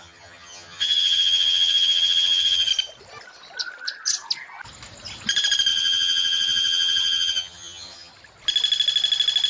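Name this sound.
songbird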